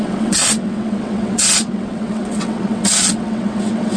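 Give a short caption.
Repeated short hissing bursts of spray, about twenty of them at uneven intervals, over a steady low hum of shop equipment.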